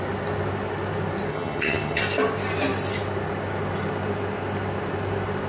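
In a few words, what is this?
pots and pans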